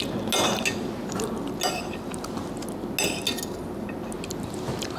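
A metal fork and spoon clink against a ceramic plate while gathering noodles: a handful of sharp, separate clinks a second or so apart, the loudest about half a second, two seconds and three seconds in.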